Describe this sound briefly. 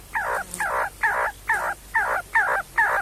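Chukar partridge calling.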